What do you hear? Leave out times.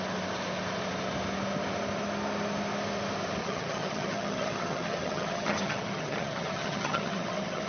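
Cat 330B hydraulic excavator's diesel engine running steadily under load while its demolition grapple works the building, crunching and splintering debris.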